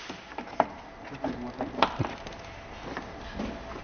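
A power tool cuts off at the very start, then scattered light clicks and knocks as the front plastic undertray of a Porsche 986 Boxster S is unfastened and handled.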